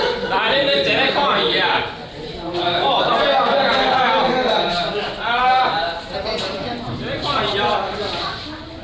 坂里大宅, Beigan Township - in the Old houses
Tourists, Old houses
13 October 2014, ~15:00